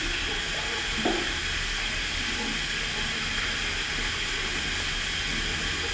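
Restroom sink faucet running steadily, with water falling onto hands being washed under it.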